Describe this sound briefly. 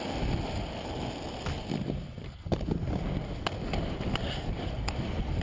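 Inline skate wheels rolling hard over a skatepark's concrete and ramps: a continuous rough rumble broken by many sharp clacks and knocks as the skates hit ramp edges and land.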